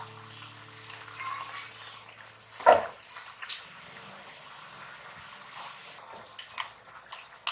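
A metal spoon clinks and scrapes against a ceramic bowl in a run of short knocks, about two or three a second, in the second half, as thick peanut butter is spooned into a simmering stew. A single sharp knock comes about three seconds in, with faint liquid noise between.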